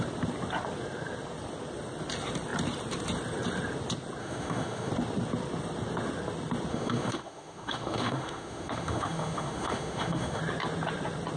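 Hands handling bundled low-voltage thermostat wires and plastic wire connectors: light, irregular clicks and rustling of wire and insulation.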